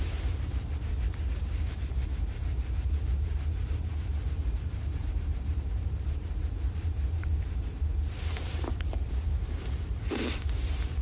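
Fleece jacket collar rustling and rubbing against the phone's microphone, with two louder brushes near the end, over a steady low rumble.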